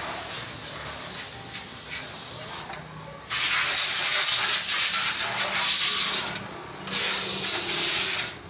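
Loud, steady hissing in two long bursts. Each starts and stops abruptly: the first about three and a half seconds in, the second about half a second after the first ends. A softer hiss runs before them.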